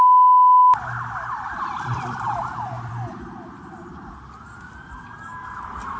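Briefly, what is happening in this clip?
Several police car sirens wailing, their pitch sweeping up and down and overlapping one another.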